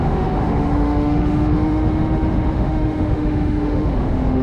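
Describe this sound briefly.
Aprilia Tuono V4R's V4 engine through an Ozdany aftermarket exhaust, heard onboard under way. The revs climb and drop sharply several times as the bike accelerates and shifts up through the gears, over a steady rush of wind.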